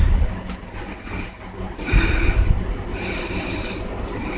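Two heavy nasal breaths close to the microphone, about two and a half seconds apart, each a short puff of breath noise with a low rumble.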